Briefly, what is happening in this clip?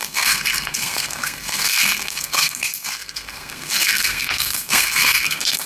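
Glue slime packed with small plastic googly eyes being stretched and squeezed by hand, giving irregular crackles and pops.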